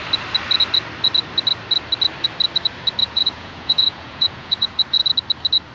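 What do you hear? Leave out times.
Clear-Pulse Mr. Gamma A2700 gamma dosimeter's buzzer giving short, high, single-pitch beeps at random, uneven intervals, one for each detected gamma count, over a soft background hiss that swells and fades a few times.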